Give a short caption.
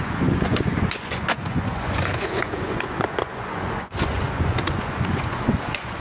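Skateboards rolling over a rough asphalt court, with repeated sharp clacks and knocks of the boards hitting the ground, ramps and rail.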